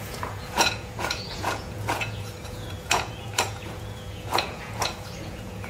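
Fruit salad with nuts and dried fruit being tossed by hand in a glass bowl: a string of faint, irregular clicks and knocks of the pieces against the glass.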